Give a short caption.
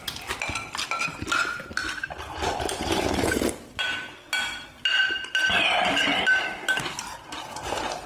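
Eating sounds at a meal: broth slurped from porcelain bowls in loud bursts, with chopsticks and spoons clicking and clinking against the bowls.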